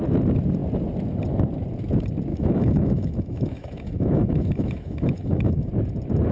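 Mountain bike ridden fast down a dirt trail, heard through a GoPro: a constant rumble of tyres and wind with a dense clatter of knocks as the bike rattles over the bumps.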